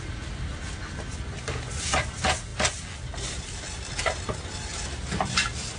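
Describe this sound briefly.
Heavy cleaver chopping through roast goose onto a thick wooden chopping block: sharp knocks at irregular intervals, some in quick pairs. A steady low rumble lies under them.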